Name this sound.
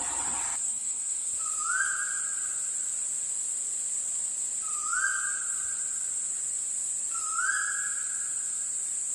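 animal call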